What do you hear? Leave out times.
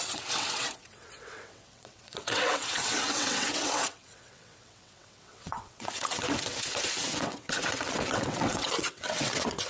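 Packing tape on a cardboard box being slit with a knife.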